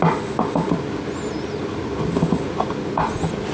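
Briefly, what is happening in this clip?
Handling knocks and clicks as a bolt is fitted by hand into a wooden block at the bottom of a cardboard form tube.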